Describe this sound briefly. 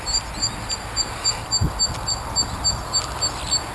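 A faint animal call.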